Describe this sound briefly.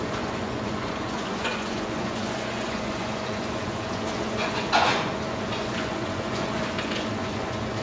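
Restaurant kitchen sounds: a steady hum with a few short bursts of clattering dishes and metal.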